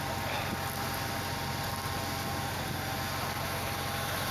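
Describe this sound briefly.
Off-road 4x4 engine revving up and down repeatedly as the vehicle drives through mud, over a steady low hum.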